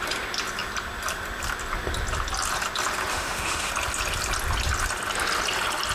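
Green engine coolant draining from a motorcycle's engine-block drain bolt hole in thin streams, trickling and splashing into a drain pan already partly filled with coolant, with many small drip ticks.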